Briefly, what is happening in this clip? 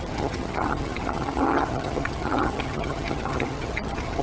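Scattered underwater clicks and muffled knocks as the speared fish are handled against the speargun and camera, heard through the camera's waterproof housing.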